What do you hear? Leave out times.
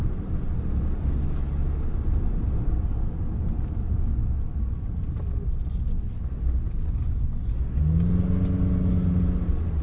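Car driving along a road, heard from inside the cabin: steady engine and road rumble.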